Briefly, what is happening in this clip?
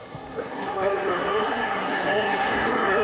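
Yale ERP18ATF battery-electric forklift's AC drive motor whining as the truck moves off.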